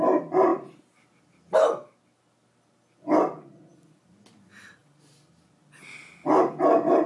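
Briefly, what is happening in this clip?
A beagle–Queensland heeler mix and a Great Pyrenees puppy barking in repeated bouts of quick barks with short pauses between: an alarm at someone at the door.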